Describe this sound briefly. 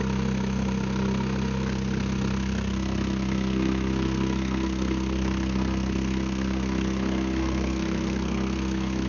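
Small engine running steadily at one speed, as of the engine-driven pump that forces drilling water through the hose and down the borehole rods.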